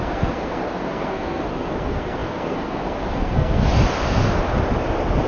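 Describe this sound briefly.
Shallow river water running over stones, a steady rushing hiss, with wind buffeting the microphone in irregular low gusts.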